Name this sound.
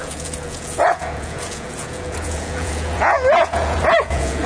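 dog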